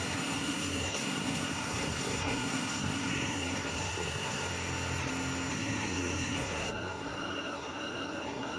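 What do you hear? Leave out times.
Creality CR-10S 3D printer running a print.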